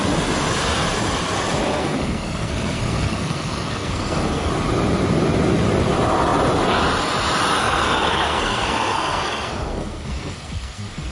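Car-drying air blower running with a steady rushing hiss. It brightens about six or six and a half seconds in and drops away about nine and a half seconds in.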